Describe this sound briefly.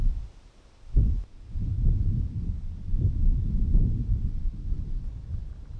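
Wind gusting across an open grass meadow and buffeting the microphone with loud, irregular low gusts.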